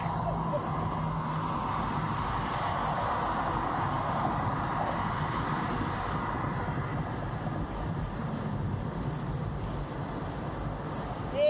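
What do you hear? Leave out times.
Steady road and tyre noise inside a car cabin at freeway speed.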